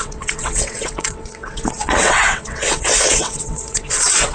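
Close-miked wet eating sounds: a person chewing and slurping soft food, with small smacking clicks and three louder squelching slurps about two, three and four and a half seconds in.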